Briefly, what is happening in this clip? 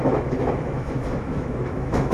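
Ryutetsu 5000 series electric train running at a steady speed, heard from inside the car: a level motor and gear hum under wheels clicking and clattering over rail joints at irregular intervals.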